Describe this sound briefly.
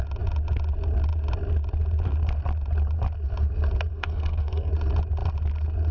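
Steady low wind rumble buffeting a handlebar-mounted action camera on a mountain bike riding dirt singletrack, with frequent small clicks and rattles from the bike over the trail.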